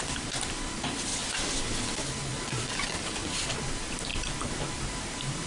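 Hands handling small card and paper pieces and a glue bottle on a cutting mat: quiet, scattered light clicks and taps.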